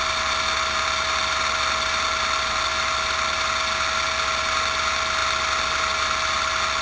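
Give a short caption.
Flyback high-voltage supply of a homemade ion-wind motor running: a steady electrical whine over a hiss and a low buzz, unchanging throughout.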